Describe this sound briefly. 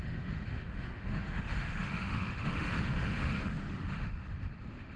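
Gale-force wind gusting over a sailboat's deck, buffeting the microphone with a heavy low rumble. A higher rushing of air swells and fades with each stronger gust, several times over.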